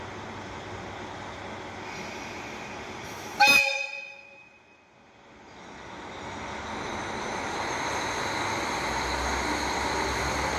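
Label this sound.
diesel railcar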